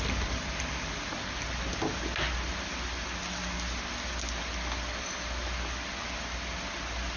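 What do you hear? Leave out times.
Thin plastic bottle crackling and clicking as it is gripped and worked against a heated metal tool over a steel sink to melt a hole in its base.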